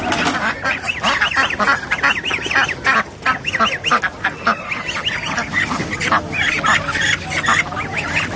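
A flock of domestic ducks quacking, with many short calls overlapping one another without a break.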